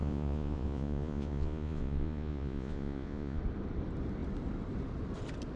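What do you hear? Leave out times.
Steady low rumbling outdoor noise.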